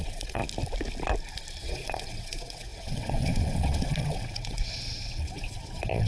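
Underwater sound around a scuba diver: a low bubbling rumble of exhaled breath about two and a half seconds in, and a faint hiss near the end. Sharp clicks and knocks of the camera housing or gear are scattered throughout.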